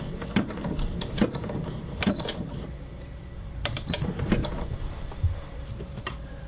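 Irregular clicks and knocks from a Brother SE600 computerized embroidery machine and hands working at its hoop and thread, then a faint steady hum in the last couple of seconds.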